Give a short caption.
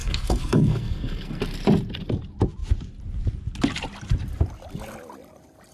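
A run of knocks and thumps from people moving about and handling fish and gear in a fishing boat.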